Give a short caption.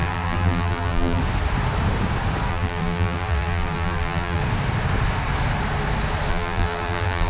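Steady road traffic of cars, trucks and buses in the lanes alongside, a continuous low engine and tyre rumble.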